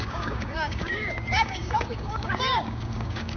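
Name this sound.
children shouting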